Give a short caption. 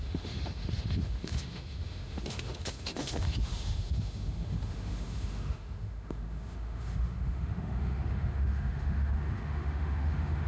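Outdoor street ambience.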